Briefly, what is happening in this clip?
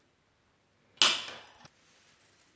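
Tin snips cutting through a perforated metal strap.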